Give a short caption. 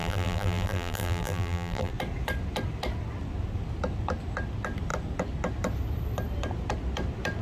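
Low rumble of a passing motor vehicle.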